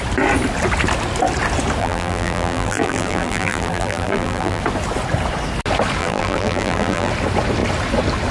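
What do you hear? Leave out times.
Shallow forest stream flowing, a steady rush of water with scattered small plops and gurgles.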